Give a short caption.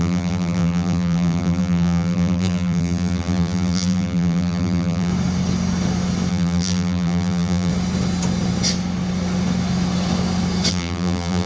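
Steady low diesel drone as a loaded cargo truck crawls down a roll-on/roll-off ferry's ramp.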